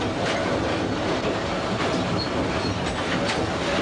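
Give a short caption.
Steam train running on the rails: a steady rumble with many quick wheel clicks and a faint squeal of the wheels.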